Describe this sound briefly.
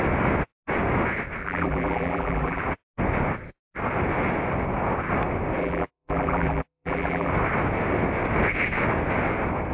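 Steady rush of wind over the camera microphone of a hang glider in flight, broken several times by brief dead silences where the footage is cut.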